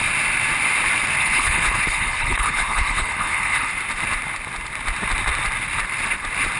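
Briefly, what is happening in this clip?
Wind rushing over the microphone of a camera riding on a bicycle at training pace, with road noise underneath.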